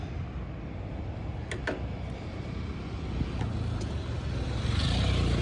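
Old Royal Enfield Bullet Electra 350 single-cylinder engine with a steady low rumble, then a louder run of deep thuds near the end as the kick-starter is worked; the bike is acting up and reluctant to run, its ignition wiring just re-seated.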